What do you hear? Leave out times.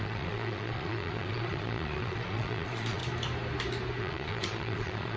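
Steady low mechanical hum with room noise.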